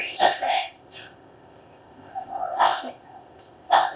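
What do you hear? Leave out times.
A person's voice in a few short, sharp outbursts.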